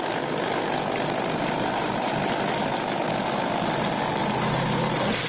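Countertop blender switched on, its motor running at full speed as it blends a liquid smoothie of berries and fermented wild herbs. It starts abruptly, then runs steadily, and shifts to a higher steady whine near the end.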